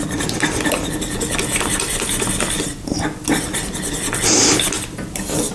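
A utensil stirring thick horseradish cream sauce in a small stainless steel saucepan: a run of soft scrapes and rubs against the pot, with one louder swish about two-thirds of the way in.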